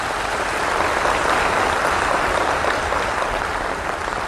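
Large audience applauding, the clapping swelling in at the start, strongest in the first couple of seconds, then slowly dying away.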